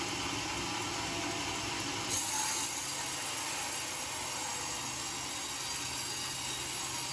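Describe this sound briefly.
Large band sawmill running steadily, its blade sawing through a teak log over the drone of the mill's motor.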